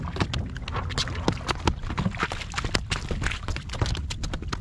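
A freshly landed halibut flopping and slapping on a wet plastic kayak deck: an irregular run of sharp wet knocks and slaps, several a second, over a low wind rumble.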